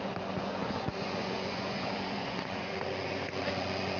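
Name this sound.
engine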